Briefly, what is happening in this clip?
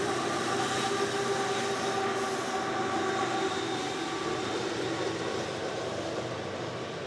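Double-stacked container cars of a long freight train rolling steadily across a steel girder bridge: continuous wheel and rail rumble with a steady whine running through it.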